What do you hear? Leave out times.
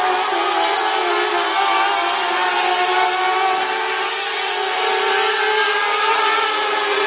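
Several mini late model race car engines running together at racing speed on a dirt oval, their overlapping tones rising and falling as the pack laps the track.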